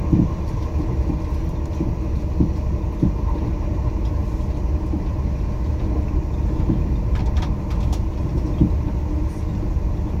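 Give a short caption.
TGV high-speed train running on the line, heard from inside the passenger cabin: a steady low rumble with a hum, and irregular low knocks and a few sharp clicks from the carriage and track.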